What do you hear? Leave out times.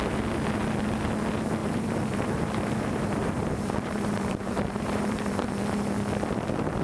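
A drone's motors and propellers humming steadily, picked up by the camera it carries, with wind rushing over the microphone. The hum wavers slightly in pitch and strength as it flies.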